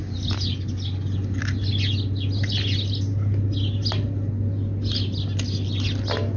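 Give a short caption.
Small birds chirping continuously in quick, overlapping calls, over a steady low hum, with a few sharp clicks.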